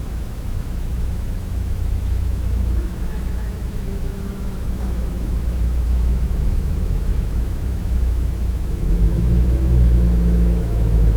Thomaskirche, Hamm, Germany - Thomaskirche
empty church, wide open doors... Easter stay-at-home...
Nordrhein-Westfalen, Deutschland, 12 April 2020